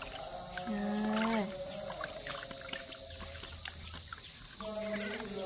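Steady high-pitched chorus of insects. Over it are light splashes of water in a plastic basin as hands wash, and two short pitched vocal sounds that fall in pitch at the end, about half a second in and about four and a half seconds in.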